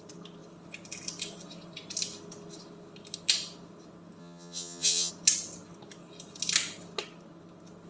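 Raw shrimp being peeled by hands in thin plastic gloves: short, irregular crackles and rustles of shell and glove, about a dozen spread through the few seconds, with the sharpest ones in the second half.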